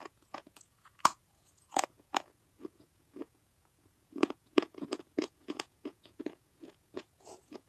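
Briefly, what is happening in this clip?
A person biting and chewing pieces of a broken fired red-clay diya close to the microphone: runs of rapid, sharp crunches as the hard clay breaks between the teeth, with a few short pauses.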